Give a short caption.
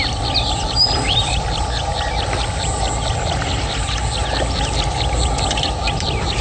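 Outdoor background with birds chirping now and then over a steady low rumble.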